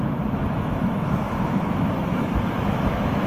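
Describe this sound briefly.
Moskva-2020 metro train arriving at an underground station.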